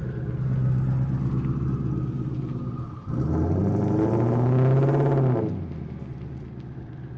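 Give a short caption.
Twin-turbo Ford Performance Coyote Aluminator V8 in a 1979 Ford F100 running at low speed as the truck rolls off.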